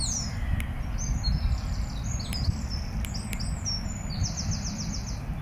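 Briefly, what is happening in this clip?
Common starlings singing.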